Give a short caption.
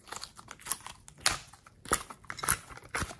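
Glossy slime being stretched, squeezed and kneaded by hand, giving sticky clicking, popping and crackling sounds in irregular bursts with short pauses between them.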